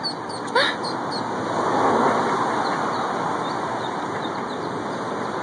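A passing vehicle on the road, its noise swelling about two seconds in and then slowly fading, with faint high peeps from mallard ducklings, mostly in the first second.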